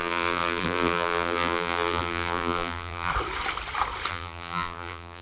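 Water splashing and churning as a person wades fast through a shallow river and thrashes at the surface with his hands, loudest in the first two seconds or so, then dying down.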